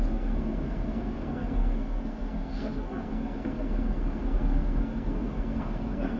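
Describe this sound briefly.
Go-kart engines running on the track, heard through glass as a steady low drone, with indistinct voices in the background.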